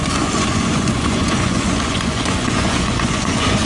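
Hamburger patties and bacon sizzling over a charcoal grill, the bacon in a cast-iron skillet: a steady hiss with frequent sharp pops and crackles.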